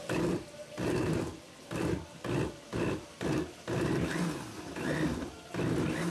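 Countertop blender pulsing a sauce of tomato, chopped vegetables and water, its motor switched on and off in about ten short bursts as it purées the mixture.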